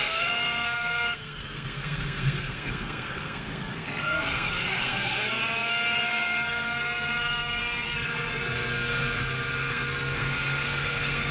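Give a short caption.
Tuned 70cc two-stroke Minarelli scooter engine (2Fast cylinder, HK expansion exhaust) at racing revs, its pitch climbing in long rising sweeps and holding high.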